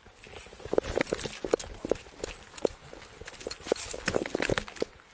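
Hurried footsteps on pavement, about two to three steps a second, loudest from about half a second in until near the end.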